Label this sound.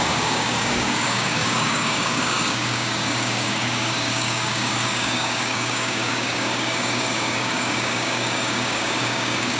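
shop vac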